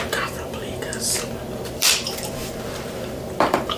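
Close-miked bubble gum chewing with a few sharp pops and clicks, the loudest about two seconds in and a quick pair near the end, and a brief crinkle of a gum wrapper just after a second in.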